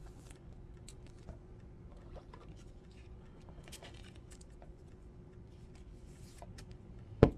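Trading cards handled by hand: faint rustles and small ticks, then three sharp clicks in quick succession near the end as the cards are set down and picked up. A faint steady hum sits underneath.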